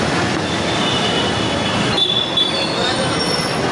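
Hot oil sizzling and crackling steadily in a large wok as battered chillies deep-fry, stirred with a slotted steel spoon. A thin high-pitched whine comes and goes above the sizzle.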